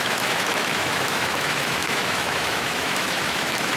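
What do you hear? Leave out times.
Small hail mixed with snow falling steadily on roofs and the ground, a dense pattering of many fine ticks over a steady hiss.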